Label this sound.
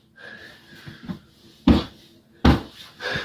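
mattress thump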